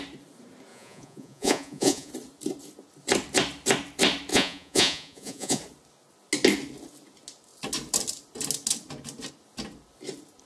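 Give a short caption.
Onion being cut into wedges and broken apart over a parchment-lined metal baking tray: runs of quick, crisp clicks and snaps with short pauses, and a few soft rustles. A faint steady hum sits underneath.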